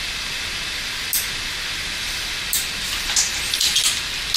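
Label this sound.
computer keyboard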